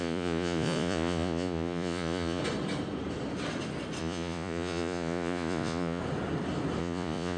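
Freight train's covered hopper cars rolling past: a steady rumble of steel wheels on the rails, with occasional clacks.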